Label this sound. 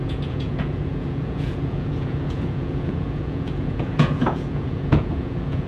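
microwave oven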